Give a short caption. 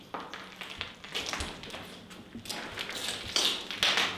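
Footsteps on a floor strewn with rubble and debris: a run of irregular taps and scuffs.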